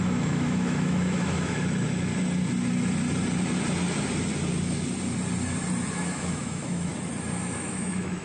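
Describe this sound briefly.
CrossCountry Voyager diesel multiple unit's underfloor diesel engines running hard with a low throb as the train moves through the station, joined by wheel and rail noise.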